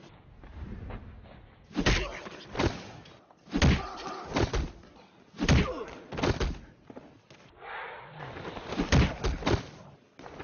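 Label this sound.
body impacts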